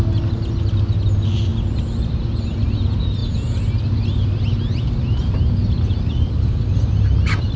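Birds chattering in many short, high chirps and whistles over a steady low hum.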